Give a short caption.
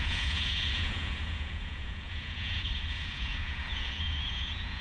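Wind rushing over the camera microphone while flying under a speedflying miniwing.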